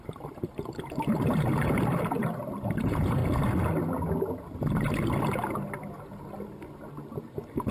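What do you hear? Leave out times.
Scuba diver's regulator breathing underwater.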